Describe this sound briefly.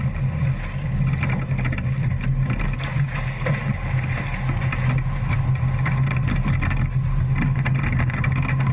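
Continuous rush of water and wind past an A-Class catamaran's hull as it sails fast, heard close to the water, with a couple of brief knocks from the hull.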